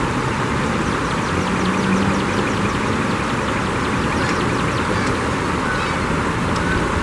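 Steady rush of flowing river water, with a duck quacking briefly about one and a half seconds in and a string of faint, short high calls from the wheeling gulls and birds over the following few seconds.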